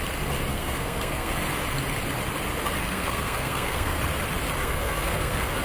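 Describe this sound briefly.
Pond fountain water splashing steadily onto the surface of an ornamental pond: a spout pouring into the pond and a bell-shaped fountain falling back onto the water.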